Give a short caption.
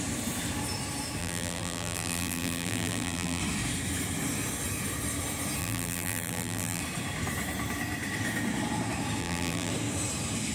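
Freight cars of a fast mixed freight train rolling past, loud and steady. Steel wheels clatter over the rail, with a steady high whine above the rumble.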